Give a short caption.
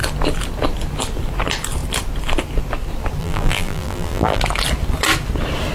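Close-miked eating sounds: a person chewing and biting, with irregular sharp clicks and crackles.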